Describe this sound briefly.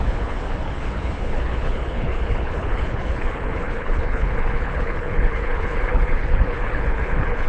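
Steady riding noise from a moving electric scooter: heavy wind rumble on the microphone and wheel rumble over the road surface, with a faint steady tone.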